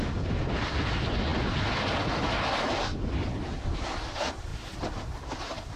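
Wind buffeting the microphone of a GoPro Max during a snowboard run, with a low rumble under the hiss of the board scraping over packed snow, loudest about two seconds in. The sound cuts off abruptly near the end.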